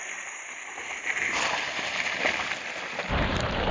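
Land Rover Discovery driving hard up a steep, muddy, rocky slope in low range: tyres churning through mud and loose stone, getting louder about one and a half seconds in, with a loud low rumble from about three seconds in.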